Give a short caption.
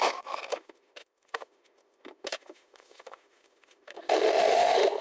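Brother SQ9185 computerized sewing machine stitching fabric strips in short runs, its motor starting and stopping.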